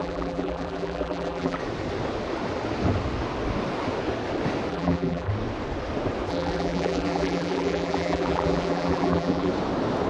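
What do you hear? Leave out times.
Fast, high river water rushing in riffles around a small inflatable raft, with wind buffeting the microphone in scattered low thumps.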